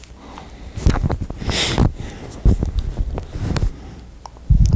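Plastic Lego pieces being handled and sorted on a tabletop: scattered small clicks and rustles, with a dull thump near the end.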